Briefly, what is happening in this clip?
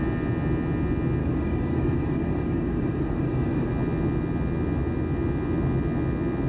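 Airliner cabin noise in the climb after takeoff, heard beside the wing: the turbofan engines' steady deep rush with several steady high whining tones over it.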